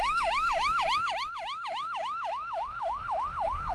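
Ambulance siren in a fast yelp, its pitch sweeping up and down about five times a second.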